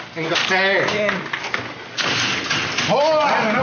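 Men's voices exclaiming and chattering excitedly, with a short hissing noise about halfway through.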